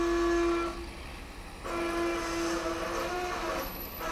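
Heavy diesel machinery working under load: a steady, pitched engine-and-hydraulic drone that swells three times, with short dips between the spells.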